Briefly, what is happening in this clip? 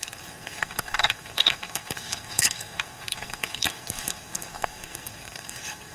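Hobby knife cutting and scraping a PLA 3D print to clean off leftover support material: irregular small clicks, snips and scratches of the blade on plastic, a few sharper ones now and then.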